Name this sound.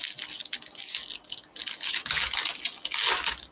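card pack wrapper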